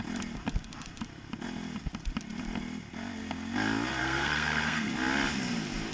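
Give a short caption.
Motocross bike engine, heard on board, revving up and falling back again and again as the bike is ridden hard around a dirt track, with small sharp clicks scattered through it.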